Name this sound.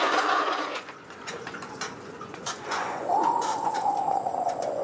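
drift trike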